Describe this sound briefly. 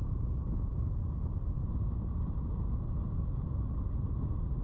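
Steady rush of wind over the microphone from a hang glider's airspeed in flight, with a faint steady tone running through it.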